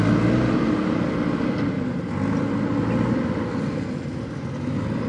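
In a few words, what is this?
backhoe loader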